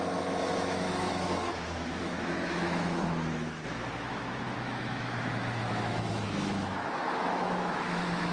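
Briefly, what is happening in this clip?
Classic cars driving past one after another, several in turn, each engine swelling and fading as it goes by, with pitch rising and dropping through the gears.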